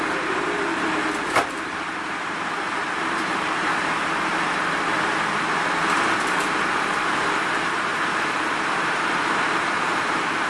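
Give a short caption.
Running sound inside a Mitsubishi Fuso Rosa minibus, with its diesel engine and drivetrain pulling away.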